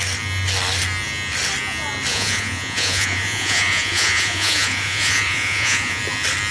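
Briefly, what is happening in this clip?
Electric hair clippers running with a steady buzz while cutting hair.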